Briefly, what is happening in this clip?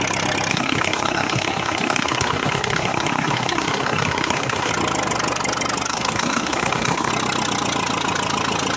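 A 1927 Ford Model T's four-cylinder engine running steadily while the homemade tractor pulls a walking plow through the soil.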